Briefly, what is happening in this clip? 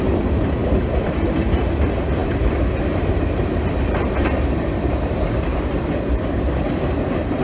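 Freight train of boxcars and tank cars rolling past.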